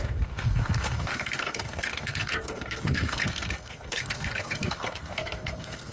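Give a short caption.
Shallow muddy water splashing and sloshing as a plastic basket and hands scoop through it and drag wet weeds aside, in a run of short irregular splashes.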